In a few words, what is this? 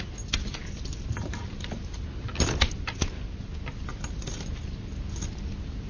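handling noises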